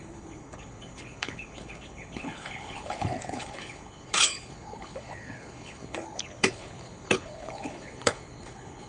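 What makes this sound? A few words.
coconut chopping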